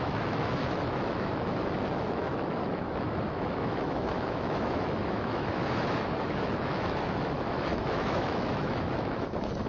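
Wind rushing over the microphone of an onboard camera on a moving vehicle, mixed with road noise. The sound is steady and loud throughout, with no clear engine note standing out.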